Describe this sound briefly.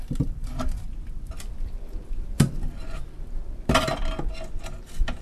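Repeated metallic clinks, knocks and scrapes as a corroded captain's chair seat plate is pried and worked loose on its pedestal post, the strikes ringing briefly.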